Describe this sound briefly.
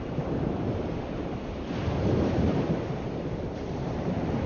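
Loud ocean waves breaking and washing ashore.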